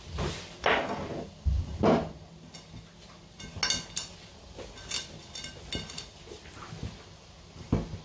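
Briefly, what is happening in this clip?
Hands working crumbly griwech dough of flour, clarified butter and egg in a glass mixing bowl, with irregular knocks and clinks against the glass.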